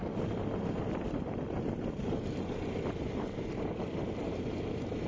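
Beker Cross 150cc single-cylinder dirt bike engine running steadily while riding a dirt track, mixed with wind rushing over the microphone.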